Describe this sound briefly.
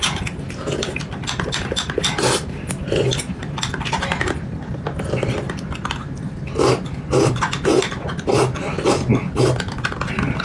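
Someone eating: chewing and biting with irregular crunchy clicks, and now and then utensils clinking against dishes.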